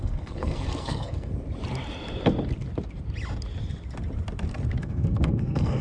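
Wind buffeting the microphone over open water, with splashing and scattered sharp knocks as a hooked sheepshead thrashes at the surface and is swung up beside the kayak; one louder knock about two seconds in.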